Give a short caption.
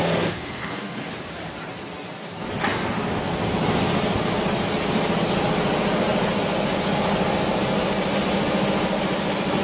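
Factory production-line machinery running.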